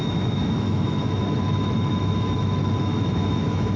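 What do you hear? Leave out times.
Passenger aircraft cabin noise on final approach: steady engine drone and rushing air, with a steady high whine over it.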